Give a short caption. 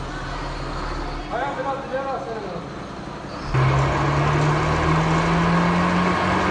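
Sewer vacuum tanker truck running at the kerb, pumping floodwater out of a flooded basement through its suction hose.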